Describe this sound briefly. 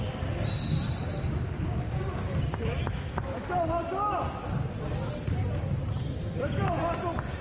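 Basketball game sounds in a large echoing gym: a ball bouncing on the hardwood and players' feet on the court, with a few short high sneaker squeaks and distant shouting voices.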